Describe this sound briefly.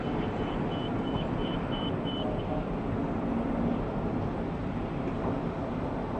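Distant road traffic, a steady outdoor hum of vehicles heard from high above.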